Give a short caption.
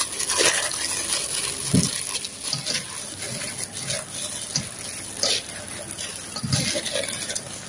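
Gloved hand squeezing and tossing damp flattened rice flakes in a stainless steel bowl. The flakes and the plastic glove make soft rustling and crinkling as clumps that soaked up coconut water are broken apart.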